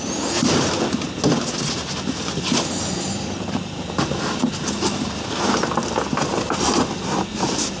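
Scratchy fabric rustling and scattered light clicks and knocks as a navy Diesel fabric business bag is handled and lifted by its handles.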